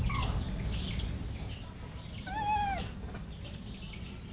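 A young monkey gives one short squealing coo that rises and falls in pitch, about halfway through, with faint high chirps before and after it. A low rumble fades away over the first two seconds.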